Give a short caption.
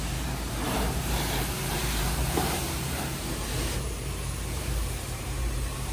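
Self-serve car-wash high-pressure wand spraying water against a pickup truck's body and tyres.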